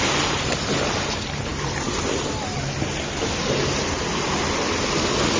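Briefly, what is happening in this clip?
Small sea waves washing up onto a sandy shore, a steady rush of water.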